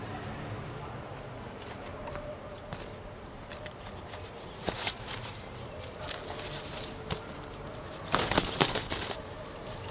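Wood pigeons scuffling on a balcony ledge: scattered taps and scrapes of feet and beaks, a sharp tap about five seconds in, and a louder bout of wing flapping near the end.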